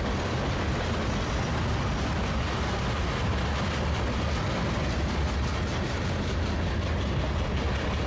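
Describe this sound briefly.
A train rolling past, a steady heavy rumble with the clatter of its wheels on the rails throughout.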